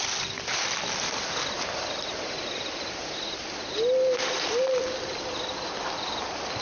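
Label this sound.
horse tack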